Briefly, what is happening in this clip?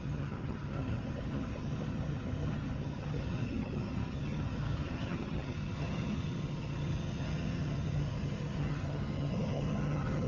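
Tohatsu 3.5 hp outboard motor running steadily under way, with the hiss of water and wind over it.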